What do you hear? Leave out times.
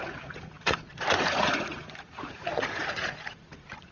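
Water splashing and swishing around a small wooden boat being paddled through swamp water, in uneven strokes.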